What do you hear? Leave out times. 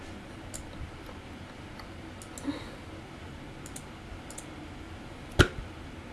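A few isolated computer mouse clicks over a quiet background.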